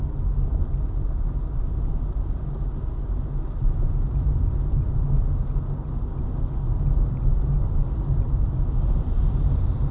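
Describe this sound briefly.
Car driving on a wet road, heard from inside the cabin: a steady low rumble of road and engine noise with a hiss of tyres on wet asphalt.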